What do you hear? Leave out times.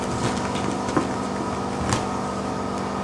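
Italian greyhounds moving about on a bed: soft pattering and rustling of paws on the bedspread with scattered light clicks, over a steady low hum.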